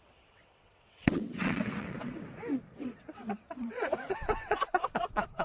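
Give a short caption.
A faint hiss as a charge smokes in a hole in the ground.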